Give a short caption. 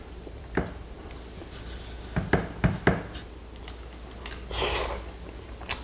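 Two people eating grilled rockfish and rice with chopsticks: chewing and mouth sounds.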